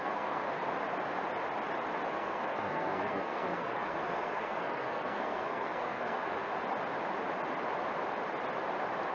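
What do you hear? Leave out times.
Steady rush of river water pouring over shallow rapids.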